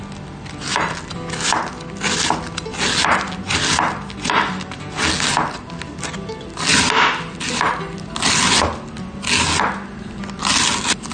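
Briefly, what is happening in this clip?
Kitchen knife shredding a cabbage half on a wooden cutting board.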